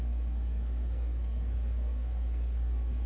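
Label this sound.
background rumble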